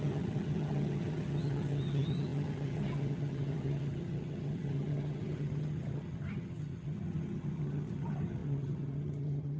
Lambo Start Up Sound
Starting a Lamborghini Huracán EVO Spyder.
Recorded on a Tascam DR-07 with the internal mics. There are some kids in the background later on, but the startup should be clean...
Engine, Idle, lamborghini, Start, Transportation